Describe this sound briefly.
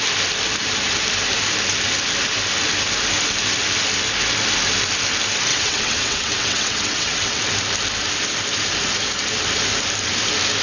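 Chicken Madras curry sizzling steadily in a pan.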